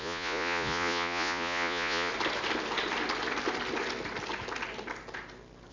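An audience applauding, the clapping dying away near the end.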